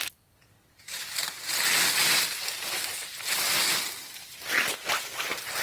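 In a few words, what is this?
footsteps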